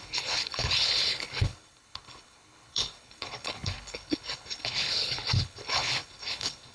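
A thick cardboard board book handled by hand: rubbing and scraping as it slides on the surface and is turned over and back, with three sharp knocks as it is set down.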